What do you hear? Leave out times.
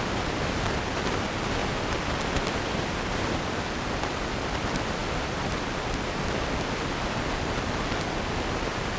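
Steady, loud, even hiss with a few faint ticks and no animal calls: the self-noise of a trail camera's recording.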